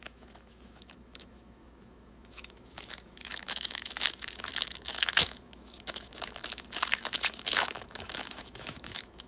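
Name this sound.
card pack wrapper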